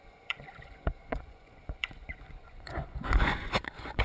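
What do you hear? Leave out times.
Underwater sound through an action camera's waterproof housing: a faint hiss.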